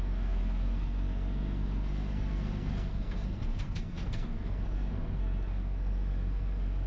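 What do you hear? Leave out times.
Triaxle dump truck's diesel engine running steadily at low speed, heard from inside the cab as a low, even drone.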